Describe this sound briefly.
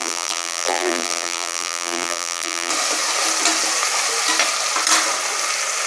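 Shallots, green chillies and freshly added tomatoes sizzling in oil in an aluminium pressure cooker while a ladle stirs them, scraping and clacking against the pot.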